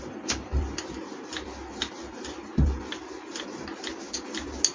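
A wooden rolling pin rolling out a ball of dough on a countertop: soft rubbing with frequent light clicks and taps and a few dull knocks.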